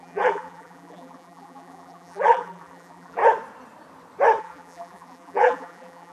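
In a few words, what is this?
dog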